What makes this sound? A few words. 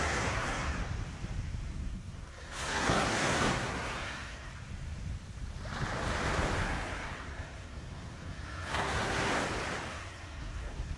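waves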